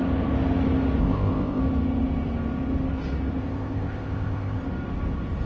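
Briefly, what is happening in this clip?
A vehicle's engine running.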